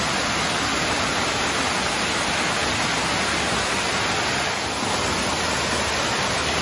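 Small waterfalls spilling down the rocky wall of a sinkhole: a steady, even rush of falling and splashing water.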